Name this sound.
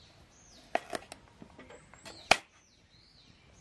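knife chopping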